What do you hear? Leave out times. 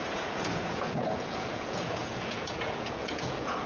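Car assembly-hall noise.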